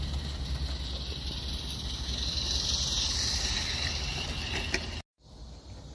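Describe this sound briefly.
Small garden-railway trains running on outdoor track: a steady mechanical rattle from the locomotives and carriages, with one steaming small live-steam locomotive among them.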